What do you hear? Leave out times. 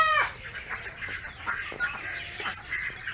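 A flock of ducklings peeping steadily in many short high chirps.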